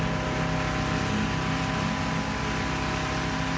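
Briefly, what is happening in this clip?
Boat engine running steadily at a constant pitch while it tows a wakesurfer, over the hiss and rush of the wake's churning water.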